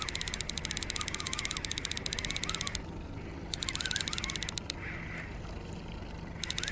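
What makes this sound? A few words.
fishing reel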